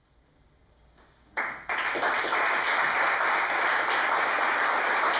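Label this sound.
applause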